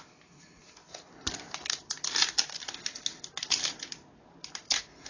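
A foil trading card pack (2012 Panini Golden Age) being torn open by hand, the wrapper crinkling in a run of sharp, irregular crackles from about a second in.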